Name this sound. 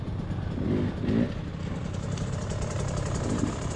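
dirt bike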